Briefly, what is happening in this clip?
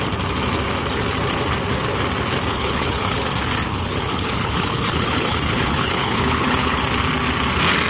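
Small-block V8 nitrous drag-car engines running at the starting line.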